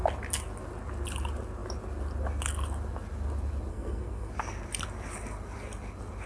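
Close-miked chewing of a mouthful of paratha with curry: irregular wet clicks and smacks of the mouth, with another bite taken near the end. A steady low hum runs underneath.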